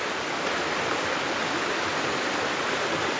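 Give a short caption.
Steady, even rushing noise with no distinct calls.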